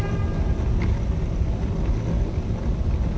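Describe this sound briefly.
Steady low rumble of background noise in a covered multi-storey parking garage.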